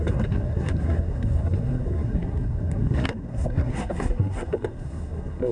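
A car being driven at low speed, heard from inside the cabin: a steady low engine and road rumble with scattered short knocks and rattles.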